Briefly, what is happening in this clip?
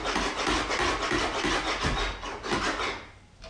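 A sand-filled vacuum foot-casting cushion crunching and rustling under the foot as it is worked and firmed up to take the impression.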